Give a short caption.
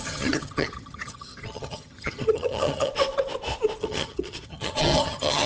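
A man huffing and panting open-mouthed, as if cooling a too-hot bite, with short cries and a few sharp knocks. The heat is feigned: the steak he is biting into is cold.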